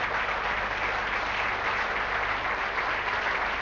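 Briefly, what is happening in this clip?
Audience applauding.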